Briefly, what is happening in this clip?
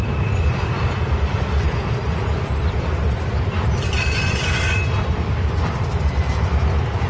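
Intermodal freight train of trailers on flatcars rolling steadily past, a continuous low rumble of wheels on rail.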